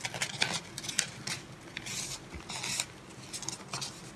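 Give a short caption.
Newspaper crackling and rustling faintly in many short crisp bursts as a strip is rolled tightly around a thin stick into a paper tube.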